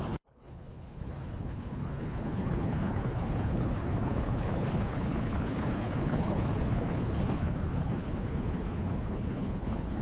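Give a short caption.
River rapids rushing over rocks: a loud, steady wash of water noise.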